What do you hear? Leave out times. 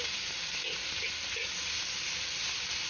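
Beef cubes and minced garlic sizzling in a hot wok while being stir-fried, with a slotted metal spatula scraping and clinking against the wok at irregular moments.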